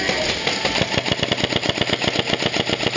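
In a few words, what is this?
airsoft gun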